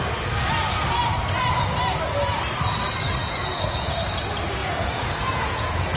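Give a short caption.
Basketball being dribbled on a hardwood court in a large echoing hall.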